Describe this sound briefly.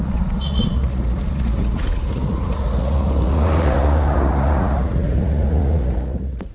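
Wind rushing over the microphone of a moving bicycle, with a steady low rumble, while highway traffic passes close by.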